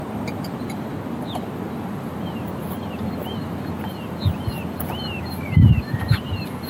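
Footsteps on grass close to the microphone: a few low thumps in the second half, the loudest about five and a half seconds in. Behind them a bird gives a series of short, high chirps.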